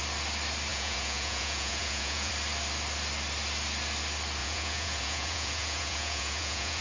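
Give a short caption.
Sawmill machinery running steadily with a loud, low drone.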